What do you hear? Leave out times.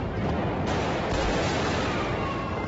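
Diwali firecrackers bursting in a fast, unbroken run of loud bangs.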